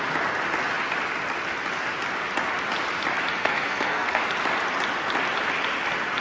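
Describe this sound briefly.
Audience applauding, a steady dense patter of many hands clapping that keeps on without letting up.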